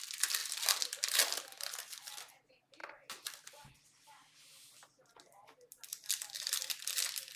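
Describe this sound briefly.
Foil baseball card pack wrappers being torn open and crinkled in the hands: two spells of dense crackling rustle.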